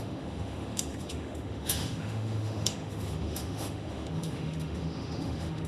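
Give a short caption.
Metal fork clicking and scraping against a glass bowl while noodles are stirred and lifted, with soft chewing, over a low steady hum.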